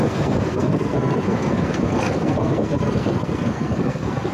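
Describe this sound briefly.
Ride inside a moving auto-rickshaw.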